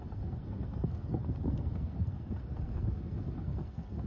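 Wind buffeting the microphone as a rough, uneven low rumble, with scattered light knocks over it.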